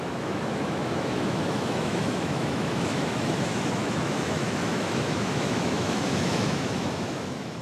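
A steady rushing noise, even and without any tone, that fades out near the end.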